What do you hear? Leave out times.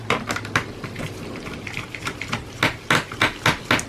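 Mini Phillips screwdriver working small screws on the bottom of a laptop's plastic case: several bursts of quick clicking, with single knocks and taps on the case in between.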